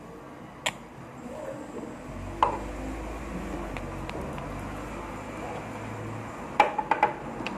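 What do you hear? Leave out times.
Small clicks and taps of a glass nail-polish bottle and its brush cap being handled and set down on the table.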